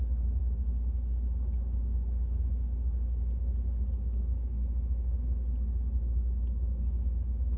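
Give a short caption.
Steady low rumble of a HeatMasterss G4000 gasifying wood furnace running after being relit, its fire burning in the firebox.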